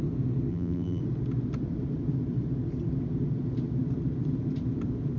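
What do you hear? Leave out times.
Steady low rumble of cabin noise inside an Airbus A330-300 descending on approach, from its Rolls-Royce Trent 700 engines and the airflow over the wing with its flaps extended.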